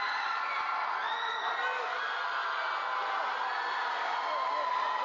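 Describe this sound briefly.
Spectators in a large indoor hall cheering and shouting, many voices at once, the din holding steady.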